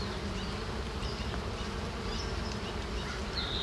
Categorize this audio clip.
Soundscapes > Nature